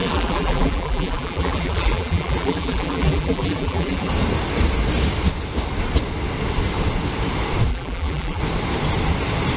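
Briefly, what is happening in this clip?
Passenger train running at speed through a tunnel, heard from a coach: a loud, steady rumble with the clatter of wheels over the rails.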